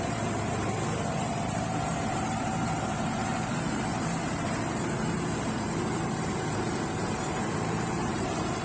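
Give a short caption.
Mahindra Novo 755DI 4WD tractor's diesel engine running steadily under load while driving a tractor-mounted Balkar 525 combine harvester through a standing crop, the machinery adding a steady whine over the engine rumble.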